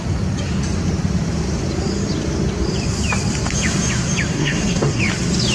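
Small birds chirping, a run of quick downward-sweeping chirps starting about two seconds in and coming thicker near the end, over a steady low rumble.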